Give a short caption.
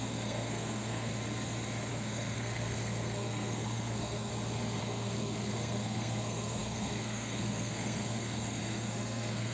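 Truck-mounted spray-injection pothole patcher running: its engine and blower make a loud, steady drone with a low hum while air and stone chips blast from the hose nozzle onto the road.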